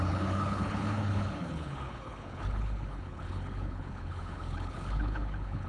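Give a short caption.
John Deere 544E wheel loader's diesel engine running under way.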